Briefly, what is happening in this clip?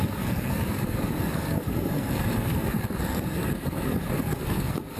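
Loud, steady wind buffeting on a GoPro action camera's microphone while riding a road bicycle at speed: a continuous low rumble that flutters in strength.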